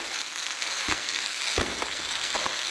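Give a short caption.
Fireworks display.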